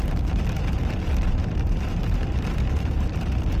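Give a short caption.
Car driving at speed on a wet road, heard from inside the cabin: a steady low rumble of tyres and engine under an even hiss of tyre spray.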